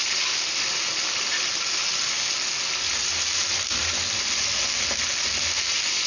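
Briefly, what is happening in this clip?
Crawfish cooking in a wok of bubbling chili-oil broth: a steady sizzling hiss that slowly fades.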